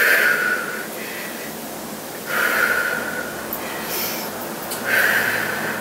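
A woman's breaths, three in a row about two and a half seconds apart, in time with tricep dips on a chair as she breathes through each lower and lift.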